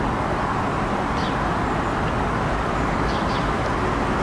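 Steady low rumbling background noise of a railway station platform, with a few faint short high chirps about one and a half seconds in and again near three and a half seconds.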